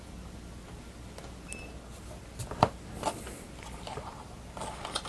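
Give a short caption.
Scattered small clicks and knocks of the E-Flite PT-17 foam model biplane's wing strut parts being handled and worked into place.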